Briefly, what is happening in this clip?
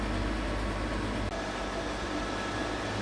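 SIP Hydroptic No. 6 jig borer face milling the top plate of a welded stand with an inserted-tooth face mill, taking a 0.2 mm pass.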